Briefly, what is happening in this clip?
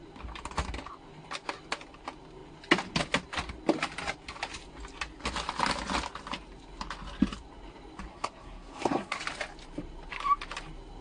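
Irregular plastic clicks and clatter of TV remote controls being picked up, shuffled through in a pile and their buttons pressed.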